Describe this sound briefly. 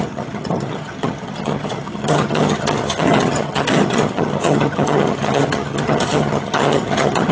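Heavy thunderstorm rain, with many close drops tapping and clicking near the microphone.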